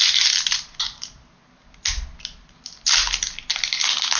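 Foil wrapper of a Pokémon card booster pack crinkling and tearing as hands rip it open, in several crackly bursts with a short lull in the middle.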